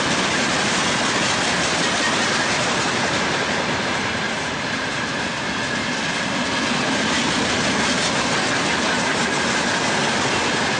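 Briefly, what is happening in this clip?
Freight train of open gondola wagons rolling past close by: a loud, steady noise of steel wheels running on the rails, with a faint thin high whine running through it.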